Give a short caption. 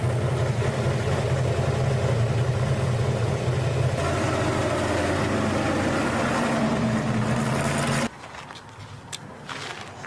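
Off-road race truck engine running steadily, its sound shifting at a few points.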